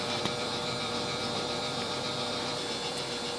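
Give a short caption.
Steady mechanical hum of a running machine, even in level throughout.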